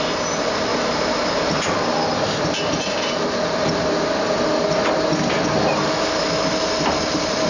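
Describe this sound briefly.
Traub A25 automatic lathe running with its automatic loader, a steady mechanical whir with a held tone, broken by a few short knocks and clacks.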